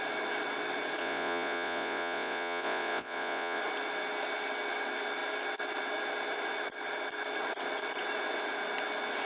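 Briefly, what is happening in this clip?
Small, irregular clicks and ticks of hard 3D-printed plastic parts being handled and fitted together, and a utility knife cutting print supports from a plastic part, over a steady background hum.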